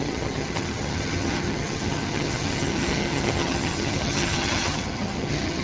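Sea waves washing against an embankment wall, a steady rushing noise, with wind buffeting the microphone in several low thumps.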